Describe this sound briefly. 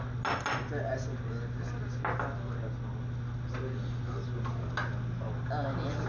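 A ceramic mortar and pestle and a spatula clinking and scraping as zinc and sulfur powders are mixed. The clinks are short and scattered.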